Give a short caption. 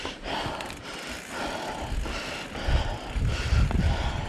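Mountain bike creeping down a rocky trail: tyres crunching over rock and the frame rattling in short, uneven bursts.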